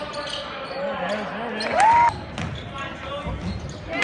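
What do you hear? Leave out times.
Live basketball game sound heard from the stands in a gym: a basketball bouncing on the hardwood court amid players' and spectators' voices and shouts.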